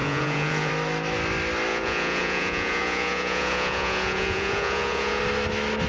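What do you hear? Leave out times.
Motorboat engine idling low.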